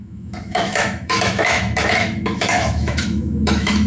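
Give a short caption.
Steel spoon scraping and knocking against a steel mixer-grinder jar and a steel bowl as thick ground banana paste is scraped out.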